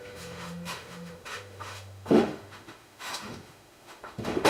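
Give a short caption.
A wooden board, a length of 1x3, knocking against pegboard and the bench as it is handled and lifted into place.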